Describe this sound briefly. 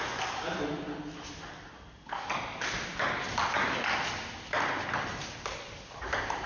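Table tennis ball clicking back and forth between rubber bats and the table in quick rallies, with short breaks between points. The hits echo in a large hall.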